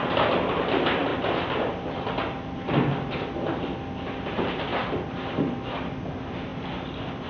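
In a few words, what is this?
rustling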